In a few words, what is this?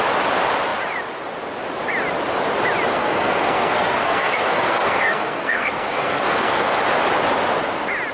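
ocean waves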